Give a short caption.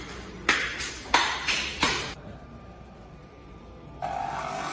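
Capsule coffee machine in use: a few sharp clicks and knocks as it is handled.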